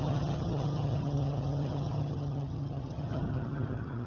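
Steady low drone of engine and road noise inside a moving van, easing slightly in volume near the end.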